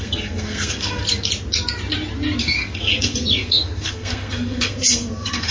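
Cockatiel biting and crunching corn kernels off the cob, a run of irregular small clicks and crunches as its beak works the kernels and taps the steel plate, with one sharper click about four and a half seconds in. A few short, soft chirps come in between, over a steady low hum.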